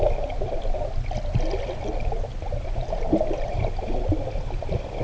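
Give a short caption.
Muffled underwater water noise around a submerged camera: sloshing and gurgling that swells and fades irregularly over a constant low rumble, with a few faint clicks.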